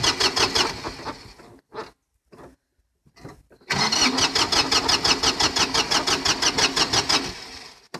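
A Kubota compact tractor's diesel engine being cranked by its starter in two tries, a rapid even chugging that never catches. The first try ends about a second in and the second runs from about four seconds in until near the end. It fails to fire because it is being cold-started without the glow plugs preheating it.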